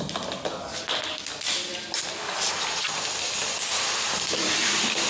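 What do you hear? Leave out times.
Corded steam mop pushed back and forth over a tiled floor: the mop head scraping and knocking, with irregular clicks and footsteps in slippers.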